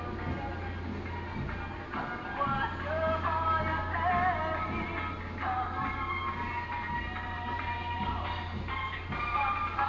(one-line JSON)
{"title": "Kangle Rd., 宜蘭市新民里 - Festival", "date": "2014-07-26 19:51:00", "description": "Festival, Traffic Sound, At the roadside\nSony PCM D50+ Soundman OKM II", "latitude": "24.76", "longitude": "121.75", "altitude": "15", "timezone": "Asia/Taipei"}